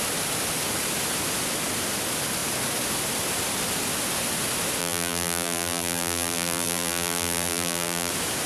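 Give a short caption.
Waterfall pouring down a rock face and cascading over boulders into a pool: a steady, even rush of falling water.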